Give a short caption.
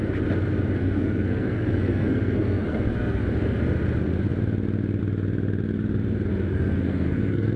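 Yamaha Grizzly 700 ATV's single-cylinder four-stroke engine running while riding, its note wavering up and down a little with the throttle.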